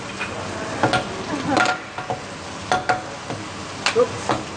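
Metal salt and pepper shakers tapped and clacked against a steel teppanyaki griddle in a showy, irregular rhythm, about a dozen sharp ringing taps, with meat sizzling on the griddle underneath.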